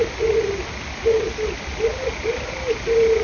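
A pigeon cooing faintly: a run of low coos, about two a second, repeated steadily.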